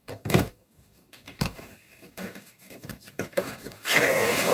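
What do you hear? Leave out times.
Objects being handled on a desk.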